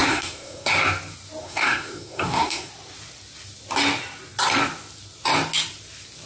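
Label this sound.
spoon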